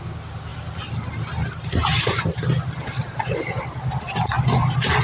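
Dog biting and shaking a plush stuffed toy: faint chewing and rustling, with a few louder ticks near the end.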